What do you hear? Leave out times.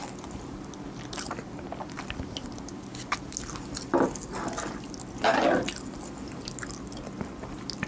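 Close-miked chewing and crunching of crispy fried chicken, with many short crisp crackles.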